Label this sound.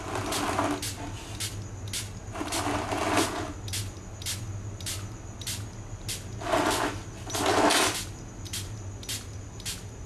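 spray bottle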